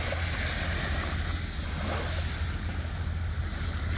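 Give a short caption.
Small sea waves breaking and washing up on a sandy shore.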